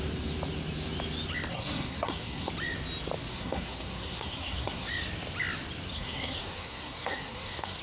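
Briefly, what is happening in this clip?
Outdoor ambience: birds chirping now and then over a low background rumble.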